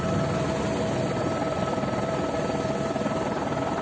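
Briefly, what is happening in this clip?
Helicopter engine and rotor noise in flight, heard from inside the cabin: a steady dense rush with a constant whine on top.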